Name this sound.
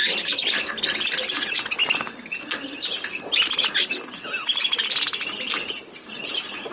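budgerigar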